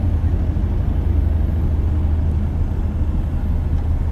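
Motorcycle engine running steadily at low revs as the bike rolls slowly, a constant low drone with no revving.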